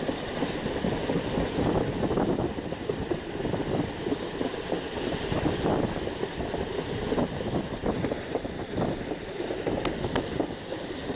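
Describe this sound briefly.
Steam-hauled train running, heard from a carriage window behind a rebuilt Battle of Britain class steam locomotive: a steady rumble of wheels and engine, with sharp clicks here and there.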